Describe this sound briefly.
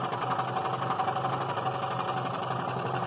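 Scroll saw running steadily, its #3 non-reverse-tooth blade sawing through a one-inch laminated walnut block. The sound is even throughout.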